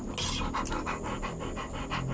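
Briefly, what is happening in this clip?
Rottweiler panting close by, with a few sharp clicks here and there.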